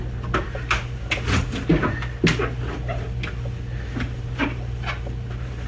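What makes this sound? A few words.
refrigerator cleaning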